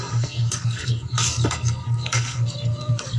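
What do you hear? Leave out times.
Ceramic plates and utensils clicking and clinking a handful of times as food is served at a table, over a steady low hum.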